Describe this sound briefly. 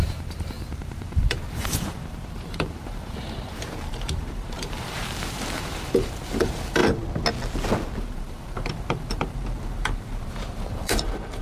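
Scattered clicks, taps and knocks of hand-work on a car's steering column as parts are pried and pulled free, mixed with the rubbing and bumping of the camera being moved about.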